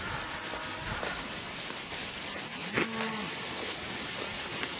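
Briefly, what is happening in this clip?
Cattle mooing: two short, faint calls.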